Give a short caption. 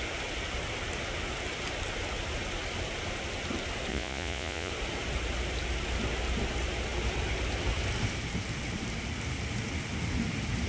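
Heavy tropical rain falling steadily on the station platforms and roofs.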